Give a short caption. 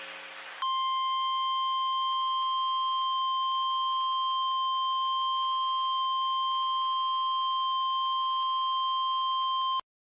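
Emergency alert warning tone.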